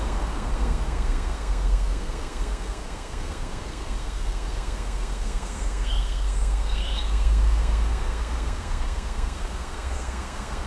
Abergavenny, UK - Garden Birds first thing in the morning
Recorded with LOM Mikro USI's, and a Sony PCM-A10.